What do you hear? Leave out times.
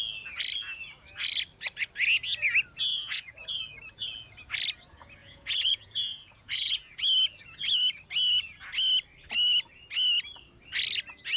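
Chinese hwamei calling in quick bursts of harsh, rasping notes mixed with short whistled phrases, with brief pauses between bursts. This is the female hwamei's 'xùy' call, used to stir caged male hwamei into singing.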